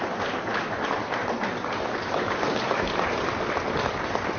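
Audience applauding: many people clapping, steady throughout.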